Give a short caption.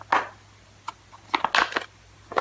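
A plastic-cased ink pad and a clear acrylic stamp block being handled and pressed onto paper while inking and stamping.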